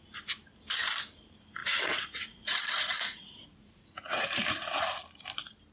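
Thick muffin batter with apple chunks being stirred and scooped in a glass bowl: a series of short, wet scraping strokes, with a couple of sharp clicks of the utensil against the glass. The strokes stop about five and a half seconds in.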